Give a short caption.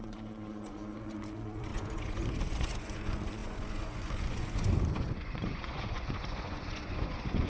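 Mountain bike descending a dirt enduro trail: steady wind rush on the microphone and tyre noise.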